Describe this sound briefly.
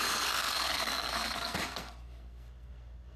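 Reciprocating saw cutting through a metal motorcycle rear fender strut.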